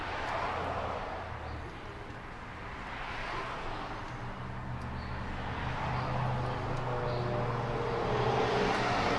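A steady low mechanical hum under a rushing noise that swells and fades several times.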